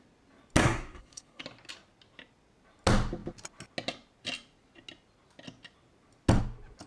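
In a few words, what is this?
LEGO bricks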